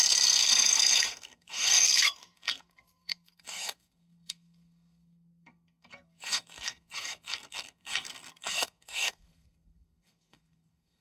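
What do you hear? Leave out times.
Milwaukee M18 brushless cordless hammer drill/driver drilling through rusty steel plate with a twist bit. It runs in several bursts.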